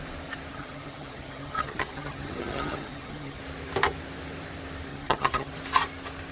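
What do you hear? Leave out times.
Small electric desk fan humming steadily, with scattered sharp clicks, taps and crinkles of plastic food packaging and a wooden cutting board being handled on a wooden shelf.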